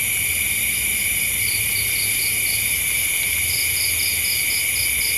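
Night insects: crickets trilling steadily, with a higher chirp coming in runs of about five quick pulses a second.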